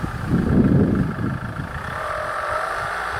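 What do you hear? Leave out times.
UAZ Patriot SUV engine revving up and down as the vehicle works through deep snow on a tow strap.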